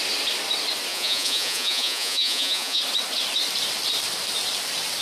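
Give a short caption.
Birds chirping over a steady high hiss.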